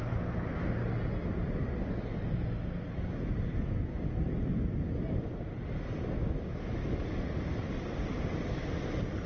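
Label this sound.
wind noise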